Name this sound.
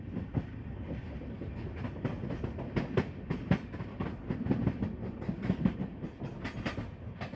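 train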